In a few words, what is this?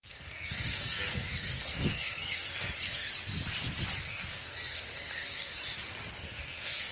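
bird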